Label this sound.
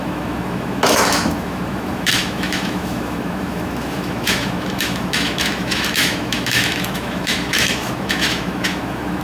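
Lego bricks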